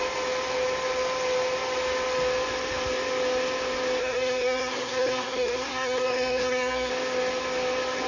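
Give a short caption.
Electric blender grinding fresh coconut, green chillies, cumin and curry leaves with a little water into a fresh coconut-milk paste.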